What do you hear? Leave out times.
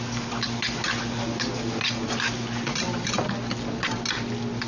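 A spoon scraping and clinking against a stainless steel bowl as bibimbap rice, bean sprouts and gochujang are stirred together, many quick clinks throughout.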